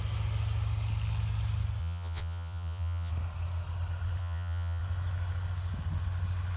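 Dassault MD312 Flamant's twin inverted-V12 piston engines running at taxi power: a steady low drone whose pitch drops a little about two and a half seconds in. Crickets chirp steadily over it.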